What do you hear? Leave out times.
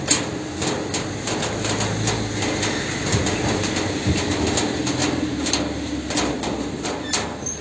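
Steady rain on a sheet-metal roof: a dense patter of countless drops tapping the metal and the standing water on it.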